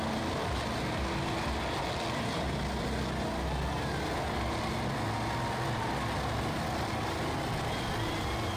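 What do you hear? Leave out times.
Helicopter flying low overhead, its rotor and engine running with a loud, steady noise.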